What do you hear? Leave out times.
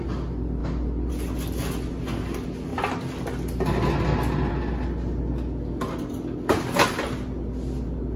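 Metal oven door and rack handling as an aluminium foil pan of baked chicken is slid out of an electric oven and set on the stovetop.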